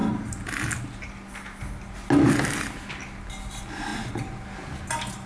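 Wine glasses and a stainless-steel spit bucket handled on a wooden table, with one loud knock about two seconds in as the bucket is set down.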